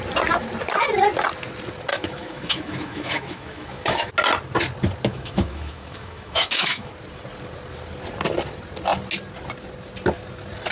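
A spoon clinking and scraping against a steel mixing bowl, then sharp knocks as a coconut is cracked open with a knife, the loudest about six and a half seconds in.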